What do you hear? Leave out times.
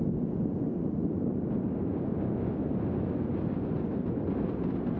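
Distant SpaceX Falcon 9 launch: the nine Merlin engines of the first stage make a steady low rumble.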